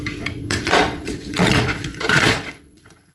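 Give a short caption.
Sharp plastic clunks and clicks, three in all, as a blender's plastic jar and lid are handled and fitted onto the motor base, over a faint steady hum.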